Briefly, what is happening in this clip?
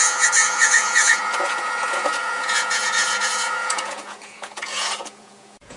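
Wood lathe running with a steady motor whine while a hand-held turning tool scrapes and cuts the spinning wooden box lid.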